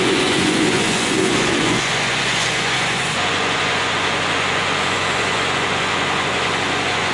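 Steady running noise of car-wash equipment: a machine hum with a hiss over it. The highest part of the hiss drops away about three and a half seconds in.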